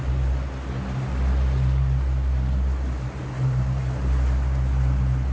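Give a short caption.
Twin outboard motors driving a boat under way, a steady low drone, with the wake churning and rushing behind the hull.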